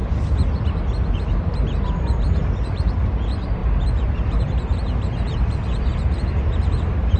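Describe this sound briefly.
Mallard ducklings peeping.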